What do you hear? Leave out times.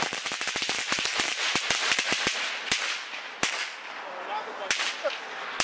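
A pack of about thirty small firecrackers (petardas) going off.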